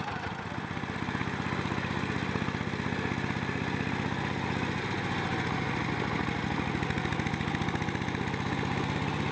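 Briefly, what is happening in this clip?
Single-cylinder diesel engine of a two-wheel power tiller running steadily while it works through wet paddy mud, with a fast, even chugging of firing strokes.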